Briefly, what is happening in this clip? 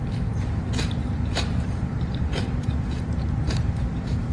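A person chewing a mouthful of oats in milk, with a few faint soft mouth clicks.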